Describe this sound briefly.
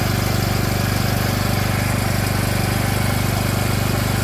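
Cub Cadet XT1 lawn tractor engine catching after a few clicks, rising briefly in pitch.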